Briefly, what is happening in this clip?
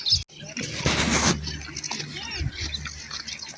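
Small birds chirping and twittering, faint, over a low irregular rumble.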